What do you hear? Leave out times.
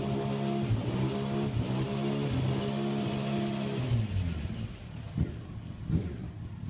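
Honda CBR954RR Fireblade's inline-four running on a rear paddock stand through an Akrapovic exhaust.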